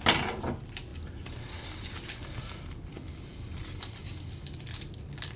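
Trading cards being handled in the hands: a steady papery rustling and sliding, with scattered small clicks.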